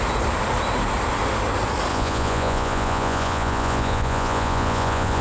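Steady outdoor background hiss with faint, high insect chirping, likely crickets, a few short calls about two and four seconds in.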